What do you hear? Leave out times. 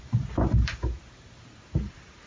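Two cats play-fighting in an empty bathtub.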